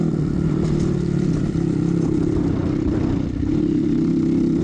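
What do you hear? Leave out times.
Kawasaki KLX dirt bike's single-cylinder four-stroke engine running under constantly changing throttle, its pitch rising and falling as the rider works along a rough trail.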